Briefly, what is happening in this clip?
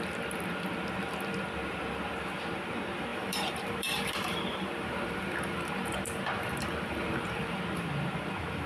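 Scattered clinks and knocks of steel utensils (a strainer spoon against steel pots and a plate) while boiled noodles are handled and rinsed, over a steady faint background hiss.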